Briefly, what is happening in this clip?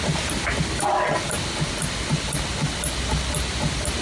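Haynes model Stirling hot-air engine running on a spirit burner.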